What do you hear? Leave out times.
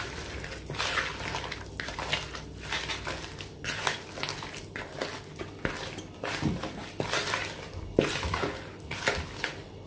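A hand squishing and working soft butter, sugar and eggs together in a bowl for sablé dough.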